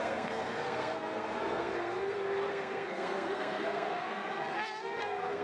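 Several autocross buggy engines racing at once on a dirt track. Their overlapping pitches keep rising and falling as the drivers come on and off the throttle, with a quicker warble of revs about five seconds in.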